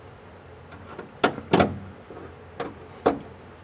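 A few separate knocks and bumps as the fold-down trap door panel of a 1967 Mustang Fastback 2+2 is worked into place in its opening, the loudest two close together about one and a half seconds in.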